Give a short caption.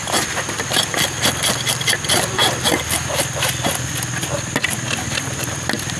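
Knives scraping scales off small fish on wooden boards: a dense run of quick, irregular scraping clicks from several knives at once.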